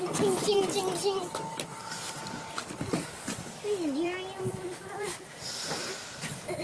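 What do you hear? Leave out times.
A child's voice calling out and making wordless sounds, with knocks and thumps from hands and shoes on a wooden trailer deck.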